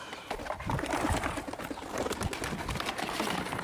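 Pigeons cooing from inside a cardboard box, with a few light knocks of the box being handled.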